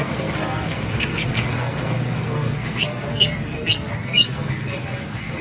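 Duckling peeping: short high rising peeps, a few faint ones about a second in, then four louder ones between three and four and a half seconds in.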